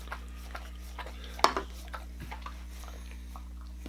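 Dog licking spilled beer off a wooden table, a string of small wet clicks, with one sharp knock about one and a half seconds in. A steady low hum runs underneath.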